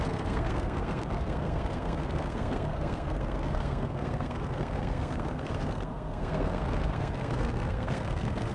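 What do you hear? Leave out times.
Steady road and engine noise of a Toyota FJ Cruiser driving along at speed, heard inside the cabin.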